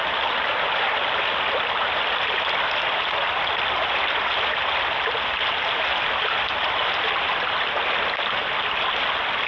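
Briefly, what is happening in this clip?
River water flowing past the bank, a steady rushing.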